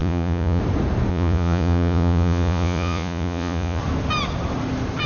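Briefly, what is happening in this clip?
Outdoor wind and a low, steady rumble on the microphone.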